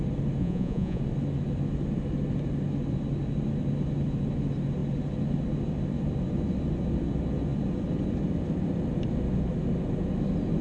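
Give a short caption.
Airbus A320 jet engines heard from the cabin: a steady low rumble while taxiing.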